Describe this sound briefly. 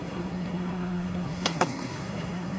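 A few light, separate clicks of fine watchmaker's tools (screwdrivers and tweezers) being handled and touching the bench mat and the movement holder, over a steady low hum.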